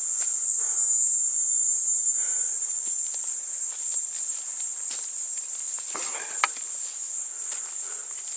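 Steady, high-pitched insect chorus running throughout. Footsteps crunch on dry pine needles and twigs over it, with a brief cluster about six seconds in.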